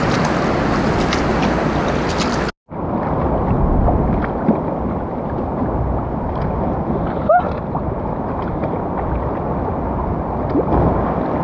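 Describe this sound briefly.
Water splashing and lapping against a kayak hull as it is paddled across calm sea.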